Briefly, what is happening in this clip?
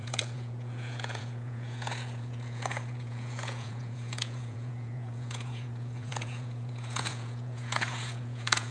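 Slalom racer's skis and body knocking the hinged slalom gate poles.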